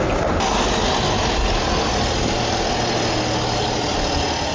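Land Rover Defender running at low speed, a steady low engine drone.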